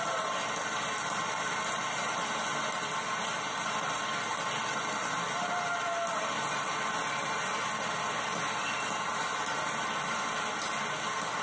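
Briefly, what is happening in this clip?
A large audience applauding steadily.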